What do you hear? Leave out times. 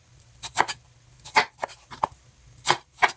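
Kitchen knife cutting down through burro banana peel and flesh and knocking on a wooden cutting board.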